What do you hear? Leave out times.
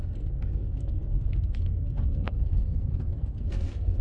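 Camper van driving: steady low engine and road rumble heard from inside the cab.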